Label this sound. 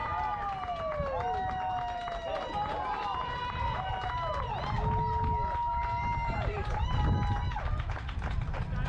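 cheering children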